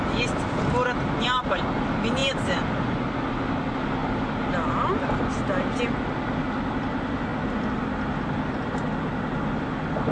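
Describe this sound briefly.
Steady road and tyre noise of a car cruising at highway speed, heard from inside the cabin.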